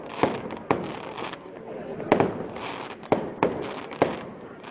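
Aerial fireworks shells bursting over a continuous crackle: about eight sharp bangs at irregular intervals, some in quick pairs.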